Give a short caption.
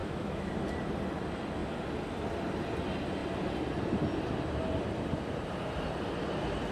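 Distant jet engine noise from a Boeing 787's twin GE GEnx-1B turbofans at takeoff power as the airliner climbs away: a steady low rumble.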